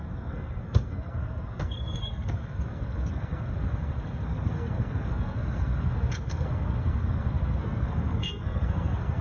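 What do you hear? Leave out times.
Road traffic at a standstill: a steady low rumble of idling and slow-moving car engines.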